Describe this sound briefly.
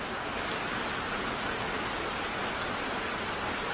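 Steady rainfall, a dense even hiss of drops.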